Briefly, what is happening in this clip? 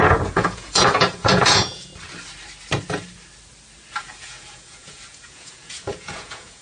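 Hammer blows on pallet-wood slats, most likely nailing the joint of a bench frame.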